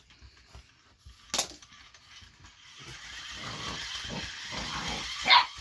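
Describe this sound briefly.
Eight-week-old boxer puppy barking.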